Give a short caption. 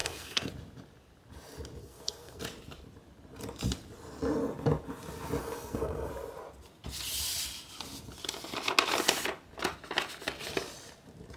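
A sheet of origami paper being folded and pre-creased by hand: irregular rustling and crinkling as the paper is rolled over, pressed flat and creased with the fingers.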